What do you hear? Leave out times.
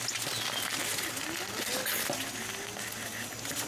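Satin fabric rustling and crinkling, with small irregular clicks and taps, as a costume is handled and pulled onto a plush dog mannequin.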